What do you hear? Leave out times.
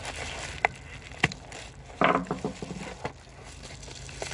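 Plastic bubble-wrap packaging crinkling and crackling as gloved hands cut and pull open a hydraulic seal pack.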